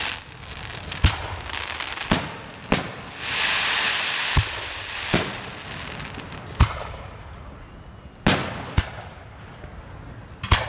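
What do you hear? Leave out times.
Aerial fireworks shells bursting overhead: a dozen or more sharp booms at uneven intervals.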